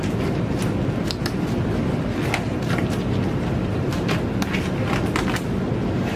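Disposable gloves being pulled on and snapped into place: scattered short rustles and snaps over a steady background hum.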